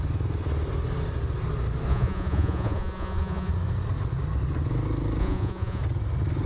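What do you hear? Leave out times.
Motorcycle engine running while riding, with wind and road noise on the on-bike microphone.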